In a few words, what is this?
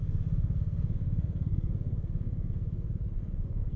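motorcycle engine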